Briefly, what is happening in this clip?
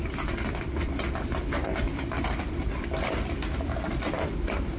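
Two-week-old miniature schnauzer puppies suckling at their mother: faint, scattered little smacking clicks over a steady low rumble.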